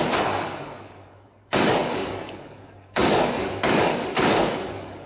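AR-style rifle firing single shots on an indoor range: five sharp shots at uneven spacing, the last three quick in a row about a second apart, each ringing out in a long echo off the range walls.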